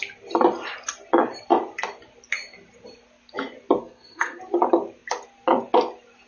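Raw chicken legs being mixed in a wet egg-and-calamansi marinade in a bowl: irregular squelching and sloshing, about two squishes a second with a short pause near the middle.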